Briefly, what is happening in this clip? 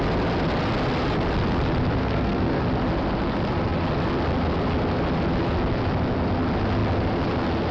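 Helicopter engine and rotor noise from on board, loud and steady, as the helicopter comes in low over the field to land.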